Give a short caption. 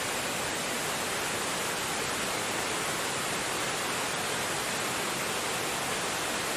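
Rushing water: a steady, unbroken wash of noise that does not change in level.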